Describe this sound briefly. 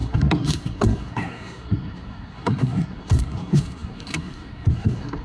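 Flathead screwdriver prying the lid off a plywood shipping crate: irregular knocks, taps and creaks of the wood as it works loose.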